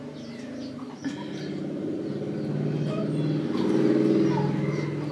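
A motor vehicle engine running steadily, growing louder to a peak about two-thirds of the way through and then easing off, with birds chirping faintly.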